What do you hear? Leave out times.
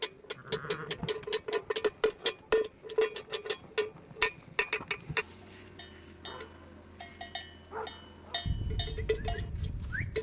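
Bells on a flock of sheep clinking and clanking irregularly as the animals move.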